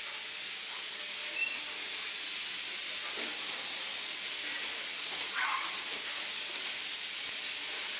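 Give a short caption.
Plastic cup thermoforming machine running, with a loud steady hiss.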